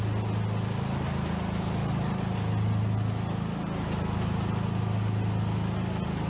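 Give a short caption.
Miniature park railway train rolling through a tunnel.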